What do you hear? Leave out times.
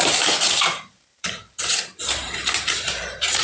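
Paper and cardboard phone-box packaging being handled.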